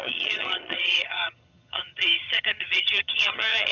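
Speech on the air-to-ground radio loop between the Soyuz crew and mission control, with a short pause about halfway through.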